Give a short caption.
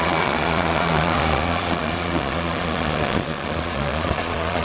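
KiYa E195 diesel rail-transport train departing: engine drone and wheels running over the rails and points as it pulls out and moves away.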